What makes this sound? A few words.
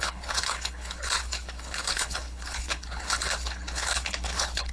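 pepper mill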